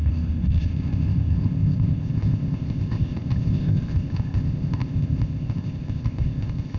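Airbus A318 landing rollout heard from inside the cabin: a loud, deep rumble of the engine in reverse thrust and the wheels on the runway, with scattered short knocks as the gear runs over the runway surface.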